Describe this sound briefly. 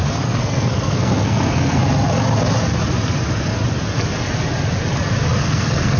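Steady, loud background rumble with a hiss over it, unbroken throughout, with no distinct events standing out.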